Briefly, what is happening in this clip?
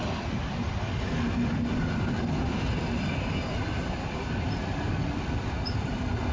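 Passenger coaches of a steam-hauled train rolling past close by, a steady rumble of wheels on the rails.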